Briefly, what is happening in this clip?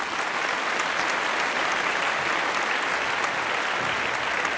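Applause.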